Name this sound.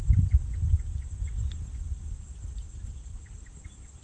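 wind noise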